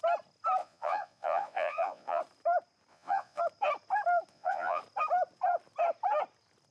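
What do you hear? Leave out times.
Beagle hound giving tongue while running a rabbit's track.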